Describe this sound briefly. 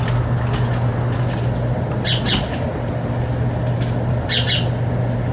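Northern cardinal calling.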